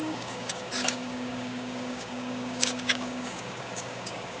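A few faint sharp clicks of small plastic parts as a plastic foot mount is prised off its clips and lifted off by hand. Behind them a faint steady tone stops just after the start and comes back at a slightly lower pitch for two stretches of about a second each.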